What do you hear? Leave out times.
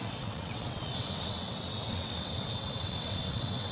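Insects singing.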